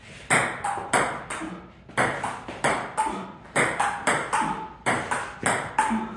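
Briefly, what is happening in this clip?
Table tennis rally.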